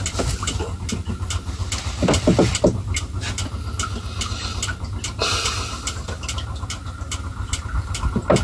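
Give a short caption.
Small boat engine idling with a steady low rumble and an even ticking. A few sharp knocks stand out.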